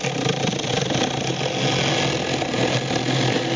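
Small cordless mini chainsaw with a brushed motor running steadily as its chain labours slowly through a thick, dry log, with a constant motor tone and chain chatter. Its slow going in the cut is the kind of stalling under load that the presenter says is common with cheap brushed-motor saws.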